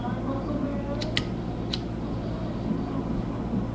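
Disposable lighter's flint wheel struck three times, short sharp clicks, two close together a little past a second in and one just before two seconds, over a steady low hum.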